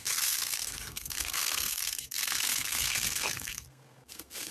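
Crunchy slime squeezed between the fingers, a loud dense crackling that stops briefly near the end, when a foil-covered 'iceberg' slime starts to give quieter crinkling clicks.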